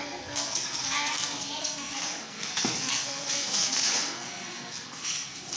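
Young children talking indistinctly in a classroom, with a sharp click about two and a half seconds in and another knock about a second later.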